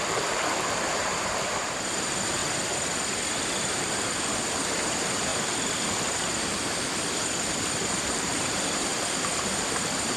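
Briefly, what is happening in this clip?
Flowing stream water rushing steadily.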